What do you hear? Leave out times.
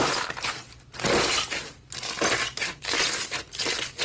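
Hands stretching, pressing and squeezing slime, including a clear slime packed with small beads.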